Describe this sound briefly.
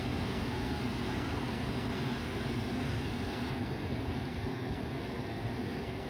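JR Freight EF510 electric locomotive hauling a container freight train slowly past and away, a steady mechanical hum that grows gradually fainter as the locomotive draws off, with the container wagons rolling by.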